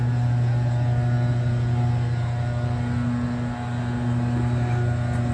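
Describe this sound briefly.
A steady low hum at one unchanging pitch with a few overtones.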